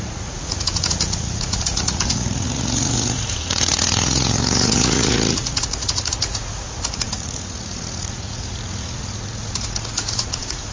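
KRN scooter's engine running while riding, over steady wind and road noise, its pitch rising as it accelerates about three to five seconds in. Bursts of rapid crackling clicks come and go throughout. It cuts off abruptly near the end.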